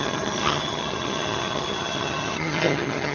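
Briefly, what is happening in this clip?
Steady workshop machinery hum, with a few sharp knocks and clanks now and then.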